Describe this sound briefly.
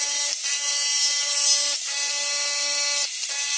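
Milwaukee K545S SDS-max breaker driving a chisel bit into a packed earth and stone floor, with two short pauses.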